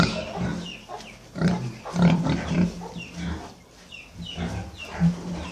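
Several pigs grunting, short grunts one after another, with a brief lull about three and a half seconds in.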